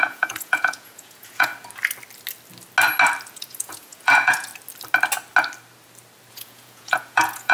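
Hands working olive oil into raw boneless chicken thighs in a glass baking dish: wet squelching and slapping of the meat as the pieces are picked up, rubbed and turned, in short bursts separated by pauses.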